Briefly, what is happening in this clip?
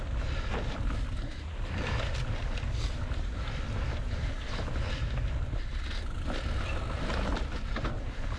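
Wind buffeting the microphone of a mountain bike riding at speed, a constant heavy rumble, with frequent clatter and knocks as the bike rattles over rough trail.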